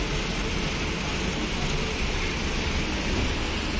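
Steady noise of a running tunnel car wash machine as a car rolls off its conveyor at the exit.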